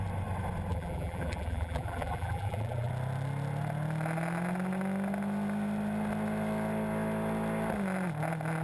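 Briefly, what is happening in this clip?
Kawasaki Ninja 650's parallel-twin engine running at low revs while the bike rolls along.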